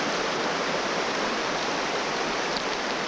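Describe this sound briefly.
Rocky mountain stream rushing over stones and small cascades.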